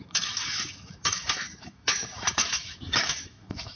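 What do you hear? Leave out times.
Heavy steel sabres clashing, blade on blade, in sharp ringing clinks.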